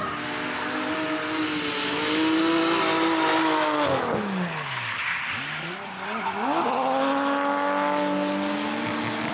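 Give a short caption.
Engine-swapped BMW E30 drift cars at full throttle, the engine revs repeatedly climbing and dropping as they slide, with tyre squeal.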